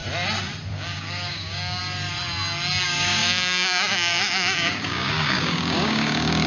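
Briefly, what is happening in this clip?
Small two-stroke motocross bike engine revving up and down with the throttle, its pitch rising and falling over and over.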